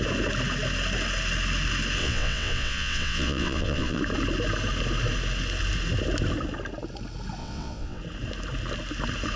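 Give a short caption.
Muffled underwater noise of a working diver: air bubbling and rushing past the camera over a constant low hum.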